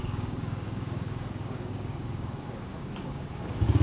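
A small engine running steadily as a low, pulsing hum, with a louder engine coming in near the end.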